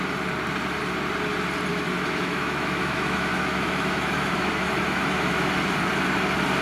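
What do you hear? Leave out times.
Valtra tractor's engine working steadily under load as it pulls a Pöttinger four-furrow plough, growing louder as it approaches.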